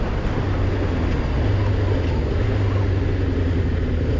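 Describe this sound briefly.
2000 Suzuki Katana's inline-four engine running at road speed, half buried under heavy wind noise on the microphone.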